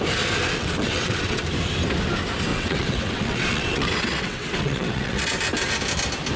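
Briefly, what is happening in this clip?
Freight train of boxcars rolling slowly past, steel wheels clicking over rail joints above a steady rumble of the cars.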